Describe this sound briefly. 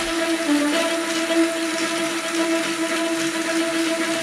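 Battery-powered TrackMaster toy train motors whirring.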